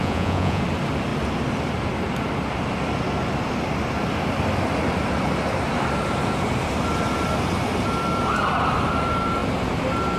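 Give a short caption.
An ambulance driving past.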